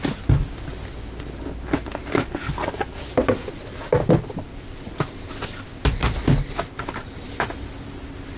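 Plastic DVD cases being slid out of a cardboard box set and handled: irregular clicks, knocks and light rustling, the loudest knocks a little before halfway and again about two-thirds of the way in.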